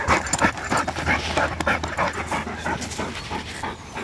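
A dog sniffing and panting hard with its nose in a gopher hole: quick, irregular breaths.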